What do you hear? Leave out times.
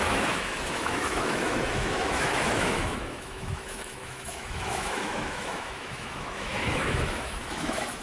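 Sea waves breaking and washing up a sandy beach.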